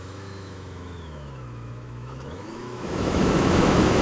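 Honda CB650F's inline-four engine pulling away, its pitch rising and falling as it accelerates. About three seconds in, the sound jumps to a much louder rush of wind noise over the engine at highway speed.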